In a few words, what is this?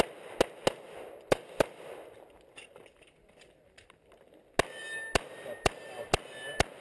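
handgun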